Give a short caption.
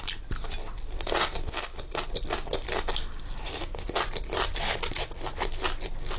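Close-miked eating sounds: chewing and crunching on fried skewers and spicy fire noodles, with chopsticks and bamboo skewer sticks clicking against the plate.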